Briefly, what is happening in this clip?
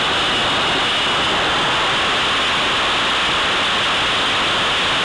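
Jet engine running at high power: a loud, steady rush with faint whine tones drifting slowly in pitch.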